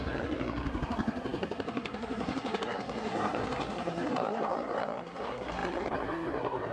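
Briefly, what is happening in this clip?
Firefighting helicopter flying overhead.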